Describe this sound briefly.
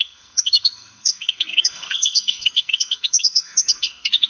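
European goldfinch singing.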